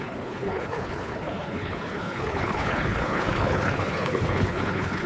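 Outdoor roadside noise: a steady rumble of vehicle engines with wind on the microphone.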